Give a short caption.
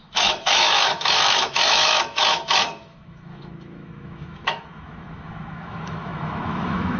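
Hand-tool work on the rusty nuts of a tractor-mounted tine cultivator: scattered metal clinks.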